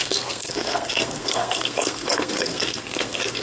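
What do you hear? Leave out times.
Close-miked eating of a pepperoni cheese pizza: bites into the slice and continuous chewing, full of small clicks and crackles.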